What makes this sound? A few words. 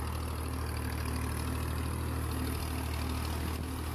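tractor engine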